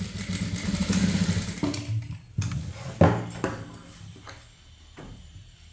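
Sewing machine running while stitching a blouse dart, stopping about two seconds in, followed by a few sharp clicks and taps.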